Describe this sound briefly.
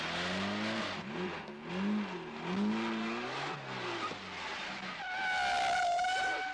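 Motorcycle engines revving up and down over and over, with tyre skidding.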